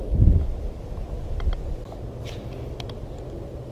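Low steady wind rumble on the microphone, with a short thump about half a second in and a few faint clicks later.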